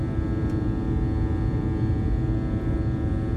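Steady cockpit drone of an Avro RJ100 in the climb: the low rumble of airflow and its four turbofan engines, with several steady hum tones over it.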